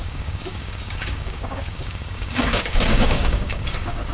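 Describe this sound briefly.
Hens in a chicken run.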